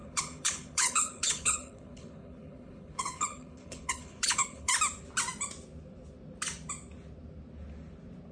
Sound effects > Objects / House appliances
Dog playing with a squeaky toy. Sounds like body movement and gas boiler in the background. iPhone 15 Pro video recordings extracted via Audacity 3.7.5.